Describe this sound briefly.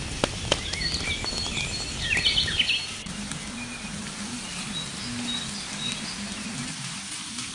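Chicken and vegetables sizzling in a saç pan over a crackling wood fire, with scattered sharp pops, while birds chirp.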